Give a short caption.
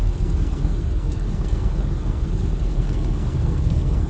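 Subaru XT heard from inside the cabin while driving on a rain-soaked road: steady low engine and road noise with tyre hiss from the wet surface.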